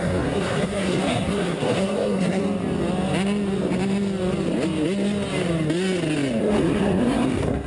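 Motocross bike engines at race pace, the rider's own bike among a pack of others, the pitch climbing and dropping as they rev through the corners, with several engines heard at once in the second half.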